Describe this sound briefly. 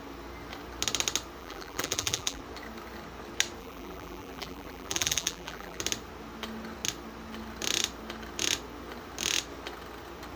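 Mini brass Archimedes push drill worked by hand, each downward push spinning the bit with a short burst of rapid ratchety clicking as it bores into a wooden board. About eight such strokes come at an uneven pace, with one single sharp click in between.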